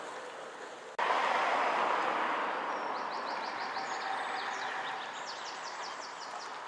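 Vintage bus engines running: first a double-decker pulling away, then after a sudden cut the steady rumble of a bus further off, coming nearer. A small songbird sings two runs of quick, repeated, falling notes over it.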